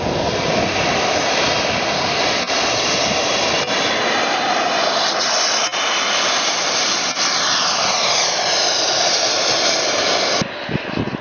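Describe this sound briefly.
Twin ATJ-170ti model jet turbines of a giant-scale RC MiG-25 running at high power.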